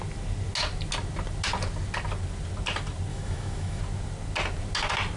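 Keystrokes on a Commodore 64 keyboard: single unhurried key presses with pauses between them, then a quick few near the end.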